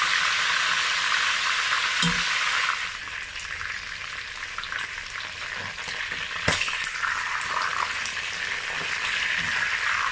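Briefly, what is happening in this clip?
Pieces of croaker fish deep-frying in hot mixed palm and vegetable oil in a pot: a steady, dense sizzle.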